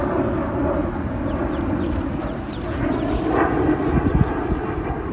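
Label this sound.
engine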